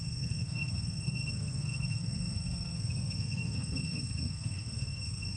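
Steady outdoor ambience: an even, high-pitched insect drone over a constant low rumble, with a few faint brief sounds about three and a half seconds in.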